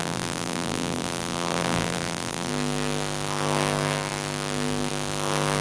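Steady electrical mains hum with a buzz of evenly spaced overtones, under faint soft swells of rubbing as a board duster wipes chalk off a chalkboard.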